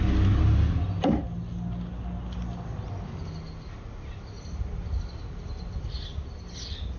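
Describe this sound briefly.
Axe chopping into wood.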